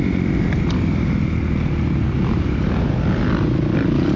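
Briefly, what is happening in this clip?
Motocross bike's engine heard from on board while riding, its pitch rising and falling over and over as the throttle is opened and shut through the turns and straights.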